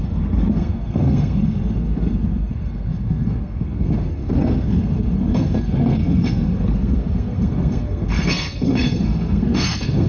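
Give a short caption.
An LNER InterCity 225's Mark 4 coaches rolling slowly past on their wheels, with a low rumble and irregular clunks and knocks from the wheels on the rails.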